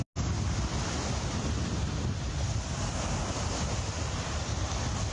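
Strong wind buffeting the phone's microphone as a loud, steady rumbling rush, mixed with waves breaking on the shore. The audio drops out for a split second just after the start.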